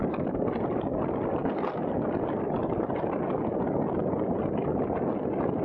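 Steady wind noise buffeting the microphone, mixed with the wash of breaking surf.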